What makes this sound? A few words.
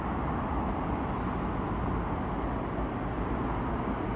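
diesel locomotive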